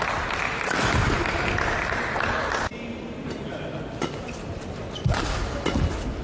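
Badminton rackets striking a shuttlecock in sharp, separate hits, the loudest about half a second in and again about five seconds in. The busier background of short sounds cuts off suddenly a little over two and a half seconds in.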